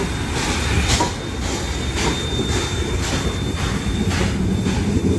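Steam locomotive 5917, a NSW 59 class, running slowly past at close range, with a regular beat of about two strokes a second over a steady rumble. A thin, steady high whine sounds through the middle.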